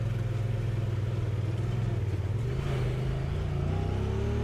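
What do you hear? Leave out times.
Side-by-side UTV engine running steadily under way.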